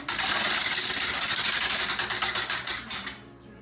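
Prize wheel spinning, its clicker ticking rapidly against the pegs on the rim. The clicks slow steadily as the wheel coasts down and stop a little past three seconds in, when the wheel comes to rest.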